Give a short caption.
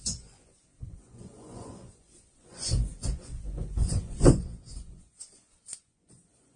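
Protective foam wrap on a flat-screen TV rubbing and rustling in irregular scrapes as the set is lifted and turned in its box, with a few sharp knocks.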